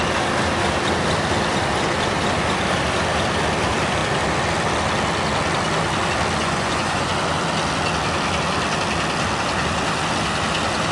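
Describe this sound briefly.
Green tractor and a towed vacuum peat harvester running steadily: an even rushing noise with a low engine hum underneath, unchanging throughout.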